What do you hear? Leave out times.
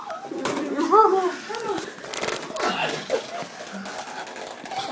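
Several people's voices in a small room making wordless calls and exclamations.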